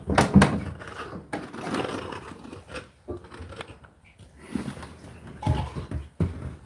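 Clunks and knocks of an Indesit condenser tumble dryer's door and laundry being handled, the loudest about half a second in, with rustling of clothes in between; the dryer is not running.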